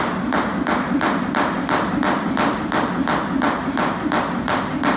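Speed jump rope slapping a rubber gym floor with each skip, a sharp, even click about three times a second that starts at the outset as the skipping begins.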